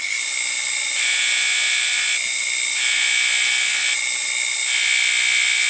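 Acraturn metal lathe running with a steady high whine, taking light cuts on the corners of a square chuck-key blank. A rasp comes and goes about every second.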